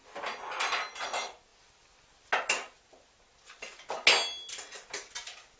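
A spoon and kitchen crockery clattering as ingredients are measured out by the spoon into a glass mixing bowl. There is a scraping rustle about half a second in, then a few sharp clinks with a brief ring, the loudest about four seconds in.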